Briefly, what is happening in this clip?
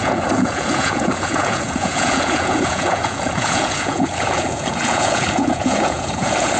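Legs and feet splashing and churning through shallow muddy water as a man wades and runs through a flooded field, beating the water to drive fish into a net. The splashing is uneven and continuous.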